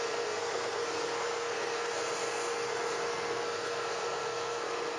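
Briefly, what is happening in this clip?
Steady machine noise with a constant mid-pitched whine running through it, from the tractor carrying the tile plow running.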